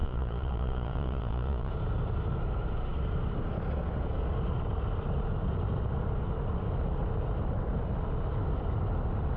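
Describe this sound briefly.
A 13 hp rental kart's single-cylinder four-stroke engine running under load, heard from on board the kart; loud and steady, with no breaks.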